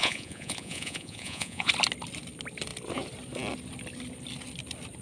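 Irregular small splashes and knocks in shallow swamp water as a set fishing line snagged under tree roots is worked free by hand.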